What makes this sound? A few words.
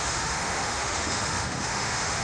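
jet engine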